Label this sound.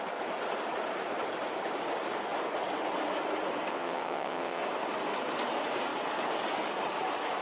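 train wagons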